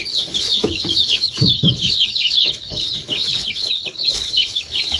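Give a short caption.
A flock of young chickens (growing chicks) peeping continuously: many short, high chirps overlapping without a break.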